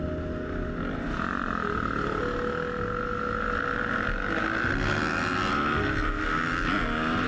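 Several dirt bike engines running and revving as the riders pull away together. The engine pitch rises about a second in and then holds steady.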